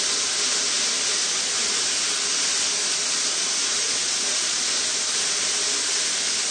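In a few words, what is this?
steam locomotive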